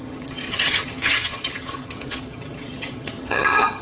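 Plastic spatula scraping and crunching as it is worked under a slice of baked chicken pizza crust on parchment paper, then a short ringing clatter of a utensil or dish about three and a half seconds in.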